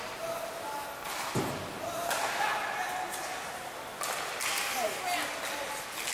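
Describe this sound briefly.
Ice hockey game in play at an indoor rink: sharp knocks and thuds of pucks, sticks and players against the boards and glass, scattered throughout, with players' and spectators' voices.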